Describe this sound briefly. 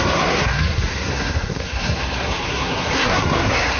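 Small waves washing up over a sandy beach and running back.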